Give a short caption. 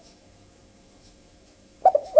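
Dove cooing.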